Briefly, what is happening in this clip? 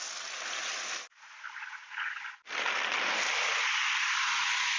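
Hydroton expanded clay pebbles poured from a plastic bucket into a water-filled grow bed: a rushing clatter in several pours.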